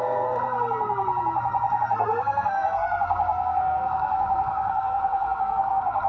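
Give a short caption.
Fire truck sirens on an emergency run.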